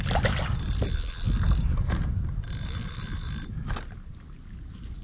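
Fishing reel cranked in two short bursts of about a second each, a fast ticking whir of its gears, as a small hooked sheepshead is reeled in.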